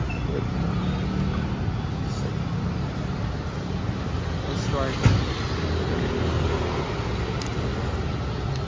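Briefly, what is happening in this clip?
City street traffic noise, a steady rumble of passing vehicles, with indistinct voices in the background.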